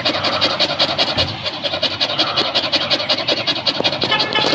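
A large dog panting hard and fast, about five or six raspy breaths a second, tongue hanging out: it is exhausted and hot after running after a ball.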